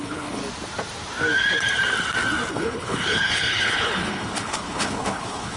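A horse whinnying twice, each call about a second long, the second starting about three seconds in.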